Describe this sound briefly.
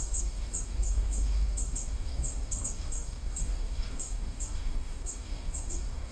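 Insect chirping.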